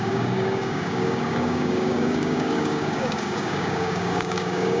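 An off-road buggy's engine is running hard under load while a tree's trunk and branches crack and splinter as it is forced over. There is a string of sharp snaps from about two seconds in, and the sharpest comes near the end.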